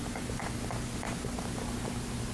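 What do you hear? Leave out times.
Pet rabbit chewing oats.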